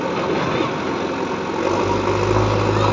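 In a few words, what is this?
backhoe loader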